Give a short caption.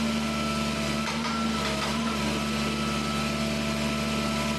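Caterpillar 305E2 CR mini excavator running at a steady engine speed while its boom, arm and bucket are moved down.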